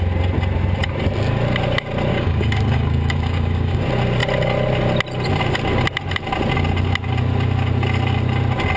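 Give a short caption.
Polaris RZR XP 900 side-by-side's twin-cylinder engine running at low speed as it creeps over a rough trail, its note stepping up and down as the throttle is eased on and off.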